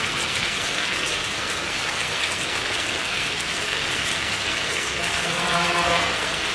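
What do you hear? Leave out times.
Food sizzling in hot oil in a pan.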